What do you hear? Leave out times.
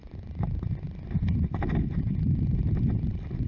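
Low rumbling wind buffeting a camera microphone carried on horseback.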